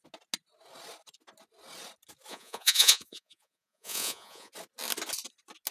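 Snap-off utility knife drawn along a ruler, scoring a white sheet in a series of short scraping strokes, about one a second.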